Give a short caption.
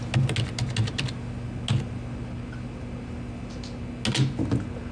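Computer keyboard being typed on.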